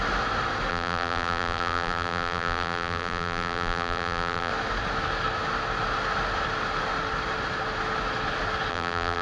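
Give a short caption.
Motorcycle riding at steady speed, its engine running under a constant drone, with wind and road noise.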